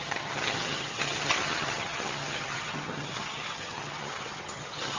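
Ice hockey in play on a rink: a steady rush of skates on the ice and arena noise, with a few sharp clacks of sticks and puck.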